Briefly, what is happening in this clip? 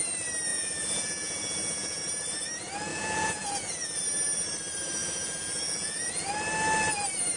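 Small air die grinder with a little grinding wheel, mounted on a lathe tool post, grinding the face of a medium carbon steel washer while the lathe turns in reverse.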